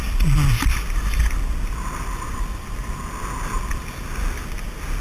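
Splitboard riding down a snow slope: the board hissing over the snow, with wind rumbling on the body-worn camera's microphone and a sharp knock just under a second in.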